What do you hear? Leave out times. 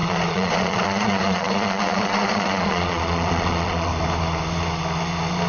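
ST360 quadcopter's electric motors and propellers buzzing steadily in flight, heard close up through the drone's onboard camera.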